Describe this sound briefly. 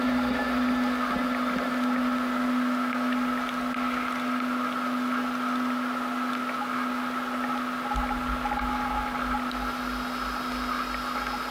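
Closing drone of a dark ambient instrumental track: long held low and high tones with scattered faint clicks.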